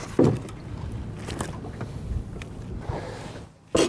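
A crappie being landed and handled on a boat deck. A short sharp sound comes about half a second in, then faint handling rustles and clicks, then two sharp knocks close together near the end.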